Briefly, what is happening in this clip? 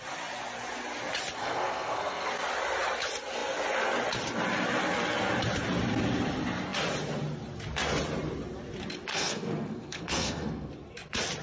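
Ductmate pneumatic fastener (air-powered nail gun) firing nails into a galvanized sheet-metal duct's flange frame.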